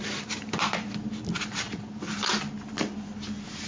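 Handling noise from a plastic CD jewel case and the box contents being picked up and moved on a wooden table: a few short clicks and rustles, the sharpest about two and a half seconds in. A faint steady hum runs underneath.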